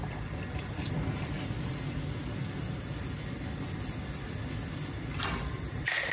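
Saucepan of water at a rolling boil, bubbling steadily, then three sharp clinks of kitchenware near the end.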